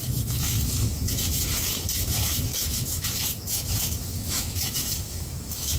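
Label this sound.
rustling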